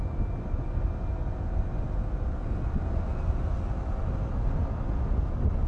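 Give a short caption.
Motorcycle engine running at cruising speed, buried under a steady low wind rumble on the microphone.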